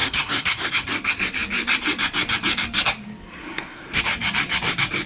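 A small wooden tree bead being sanded by hand with a strip of sandpaper: quick back-and-forth rubbing strokes, about six a second, that stop for about a second past the middle and then go on.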